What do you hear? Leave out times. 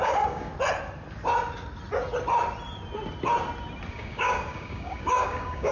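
Dogs barking.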